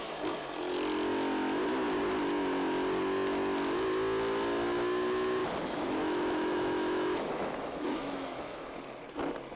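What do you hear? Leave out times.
Motorcycle engine and exhaust under way, revving up and falling back again and again as it is ridden through the gears.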